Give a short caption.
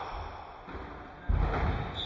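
Squash rally.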